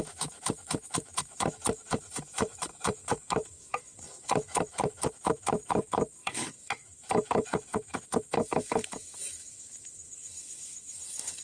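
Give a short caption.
Broad kitchen knife chopping vegetables on a wooden cutting board: a few single cuts and one sharp knock.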